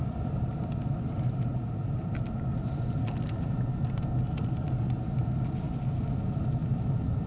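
Steady low machine rumble with a constant hum, and a few light clicks of knives against the metal grill grate.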